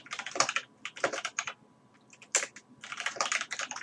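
Typing on a computer keyboard: quick runs of keystroke clicks, with a pause of about a second near the middle.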